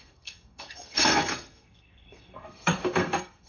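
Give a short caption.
Steel tire irons and a manual tire changer's mount bar clanking against the wheel and the machine as a tire bead is levered onto the rim. Scattered metal clinks and clanks.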